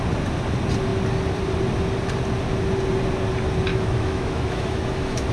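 Cabin noise inside a Boeing 747 taxiing: a steady rush from the engines at low power and the cabin air, with a steady droning tone running through it. A few faint ticks come and go.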